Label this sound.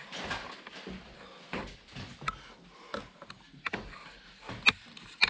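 footsteps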